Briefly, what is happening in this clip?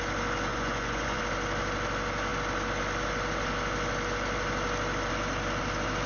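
Towable air compressor's engine running steadily.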